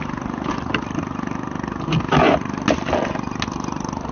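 Small engine idling steadily with a fast, even putter. About two seconds in there is a short splash of water as the wet net is hauled over the boat's side, followed by a sharp knock.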